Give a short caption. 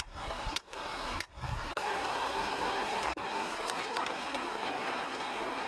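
Shallow river flowing steadily over stones.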